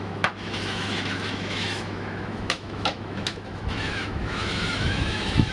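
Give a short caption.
Small DC motor of a homemade handheld dishwasher spinning a round Scotch-Brite scrub pad against a plate: a rasping, scrubbing noise with a wavering motor whine. It stops and starts several times, with a few sharp clicks.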